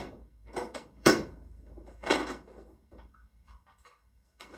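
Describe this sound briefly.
Household handling sounds: a string of separate knocks and clatters of objects being moved and set down.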